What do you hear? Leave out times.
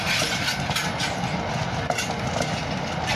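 A long freight train of bogie open box wagons rolling steadily past, a continuous rumble of wheels on rails broken by frequent clicks and knocks.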